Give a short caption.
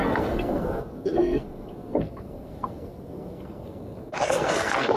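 Water lapping against a fishing kayak's hull, with small knocks against the boat.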